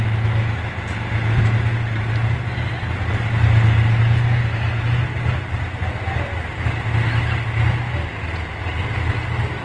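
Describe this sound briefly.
Battle tanks' diesel engines running as the tanks move about.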